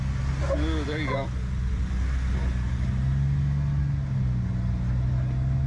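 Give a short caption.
Off-road Jeep engine running at low revs while crawling over rock, its pitch rising and falling slowly with the throttle.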